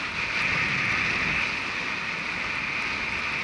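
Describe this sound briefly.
Wind rushing over an action camera's microphone in paraglider flight.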